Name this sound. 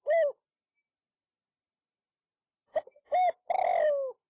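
spotted dove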